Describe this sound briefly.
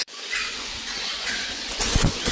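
Cage birds flapping their wings, with short high chirps scattered throughout.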